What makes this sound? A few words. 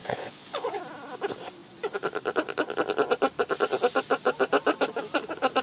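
dog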